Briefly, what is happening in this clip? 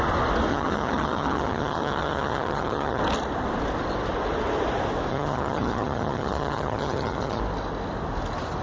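Three-wheeled carving scooter's wheels rolling on rough asphalt: a steady rushing noise that swells and fades as the rider carves back and forth.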